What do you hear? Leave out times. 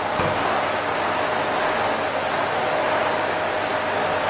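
Vacuum cleaner running steadily: an even rush of air with a steady motor hum.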